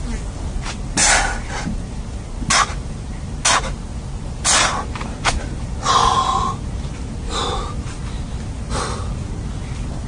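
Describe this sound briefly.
A man breathing hard while recovering from strenuous exercise.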